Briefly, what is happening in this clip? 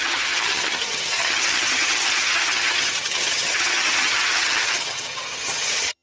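Topworld C7 truck-mounted concrete mixer pump pushing concrete through its delivery pipe into the formwork, a loud steady rush with a low engine hum beneath.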